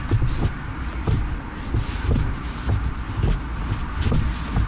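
Manual gear lever of a BMW F20 1 Series being worked through its gate: a string of soft clunks and knocks at irregular intervals, about one every half second to a second, over a steady low hum.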